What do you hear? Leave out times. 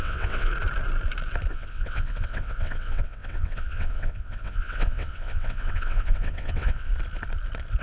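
A mountain bike descending a dirt trail, heard from a camera mounted on the bike. Wind buffets the microphone with a heavy rumble, and frequent short clattering knocks come from the bike bouncing over bumps, roots and rocks.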